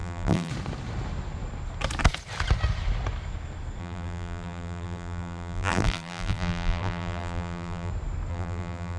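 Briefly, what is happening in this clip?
Aerial fireworks booming at a display: about a dozen sharp bangs at uneven intervals, sometimes two close together, each trailing off in an echoing rumble.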